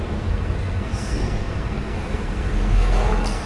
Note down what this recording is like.
Dinant is a small beautiful very touristic place. But, also, its a dead town, a dead zone, and the railway station is a fucking dead end station. Trains are rare, people look depressed, turnkey is rude, its raining since early on the morning. Are we in a rat hole ? In this recording, nothings happening. People wait, no train comes, noisy tourists arrive, a freight train passes. Everything look like boring, oh what a sad place...